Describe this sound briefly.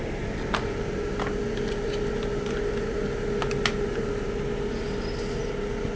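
A fan runs with a steady hum and a faint held tone, while a few light clicks and taps of tools and parts being handled on a workbench sound over it.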